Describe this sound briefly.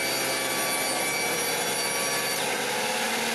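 Subaru Sambar kei truck's dump-bed hydraulic pump running with a steady whine as the ram lifts the bed.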